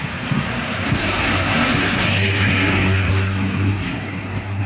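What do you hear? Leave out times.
A van drives past close by on wet asphalt.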